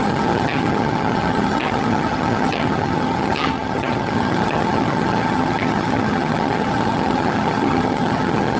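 Kitchen knife cutting a peeled apple on a cutting board, the blade knocking sharply against the board about once a second, seven times, stopping about five and a half seconds in. A steady hum runs underneath.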